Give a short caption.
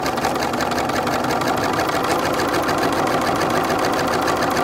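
Bernina 590 sewing machine running fast and steadily, free-motion stitching metallic thread through fabric under a spring darning foot.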